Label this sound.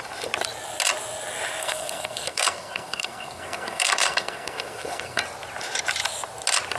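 camera shutter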